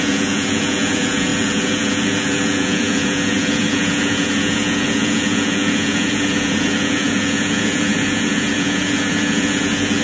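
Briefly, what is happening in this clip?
Steady mechanical hum and whir that holds at the same level throughout, with a low drone and a couple of fainter steady higher tones, as from a running fan or blower.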